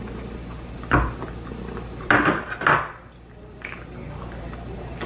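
A metal fork clinking and scraping against a dinner plate: a light knock about a second in, then two louder clatters close together around the middle as the fork is laid down on the plate.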